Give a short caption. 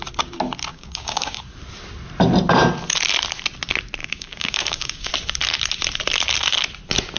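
Plastic instant-coffee stick sachets crinkling and being torn open, with sharp clinks from a small glass jar and its lid.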